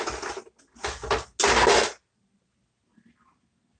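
Handling noise from rummaging among plastic lip-gloss tubes and cosmetics: three short clattering bursts within the first two seconds, the last the loudest.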